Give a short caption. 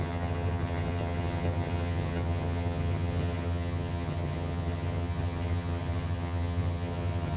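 Large log band sawmill running with a loud, steady low hum from its drive and spinning blade.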